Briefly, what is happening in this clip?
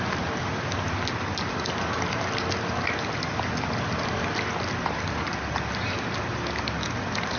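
Two cats eating wet cat food from feeder bowls: wet chewing, lapping and smacking in small irregular clicks.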